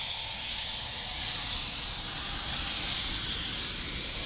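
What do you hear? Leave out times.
2022 Gulfstream G600 business jet taxiing, its twin Pratt & Whitney PW815GA turbofans giving a steady high whine at taxi power.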